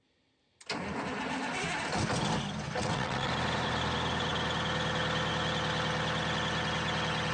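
Blue Bird Wanderlodge bus's rear-mounted diesel engine cranked by the starter, catching after about two seconds and settling into a steady idle. A steady high-pitched squeal runs over the idle from the alternator belt, which is loose enough to squeak.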